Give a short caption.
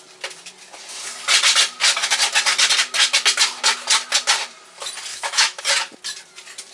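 Steel bricklayer's trowel scraping mortar and knocking against hollow clay bricks.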